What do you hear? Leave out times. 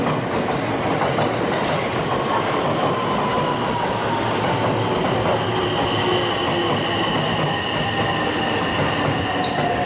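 JR West 225-series electric train running slowly alongside a station platform and braking to a stop, with a steady running noise and tones that fall in pitch as it slows.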